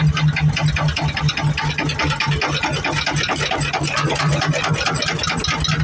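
Large antique stationary engine with twin flywheels running, a fast, even mechanical clatter over a steady low hum.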